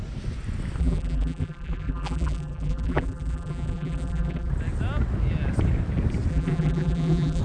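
Airflow buffeting the microphone of a tandem paramotor in flight, a heavy steady rumble with no clear engine note.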